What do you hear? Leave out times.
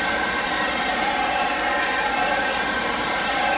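Handheld hair dryer running steadily on high: a constant rush of air with a faint whine from its motor.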